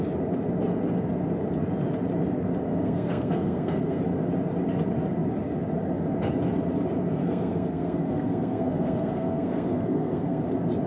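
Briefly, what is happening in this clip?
Running noise of a JR East E231 series train heard from inside a passenger car: a steady rail rumble with scattered clicks.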